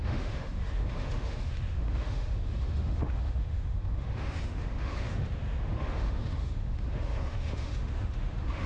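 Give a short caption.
Wind rushing over a GoPro microphone as a mountain bike descends a wet downhill track at speed, with irregular knocks and rattles from the bike over rough ground.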